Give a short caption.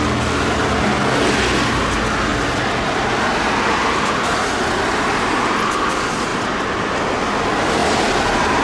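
Tosaden streetcar running along its track, heard from aboard: a steady rumble of wheels on rail.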